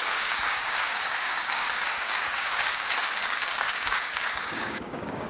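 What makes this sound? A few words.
applause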